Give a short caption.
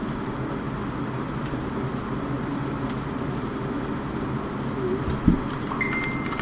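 Steady room tone: a constant hiss with a faint low hum.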